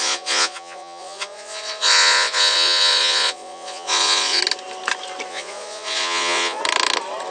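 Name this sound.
power tool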